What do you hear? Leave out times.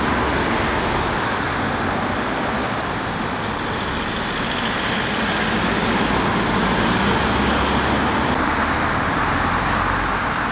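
Road traffic going round a roundabout: cars driving past in a steady mix of engine and tyre noise.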